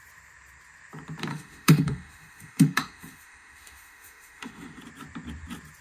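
Clips being slid and pressed onto a headlight assembly by hand: two sharp clicks about one and a half and two and a half seconds in, with quieter knocking and handling noise around them.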